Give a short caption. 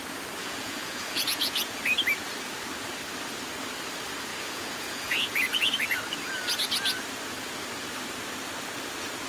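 A small waterfall pours over rock into a pool with a steady rush of water.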